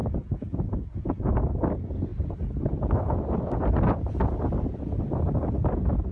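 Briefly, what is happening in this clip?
Hurricane wind buffeting the microphone in heavy, rumbling gusts.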